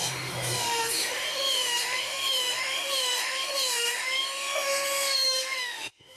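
Corded electric hand planer running along the edge of a wooden board, its motor whine wavering in pitch as the blade takes shavings. It cuts off sharply about five and a half seconds in, followed by one short burst of sound.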